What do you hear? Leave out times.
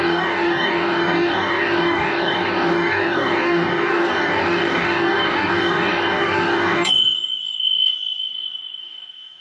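Microwave oven running with a steady, loud hum from inside the oven cavity.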